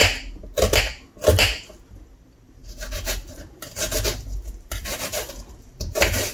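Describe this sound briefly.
Kitchen knife chopping an onion finely.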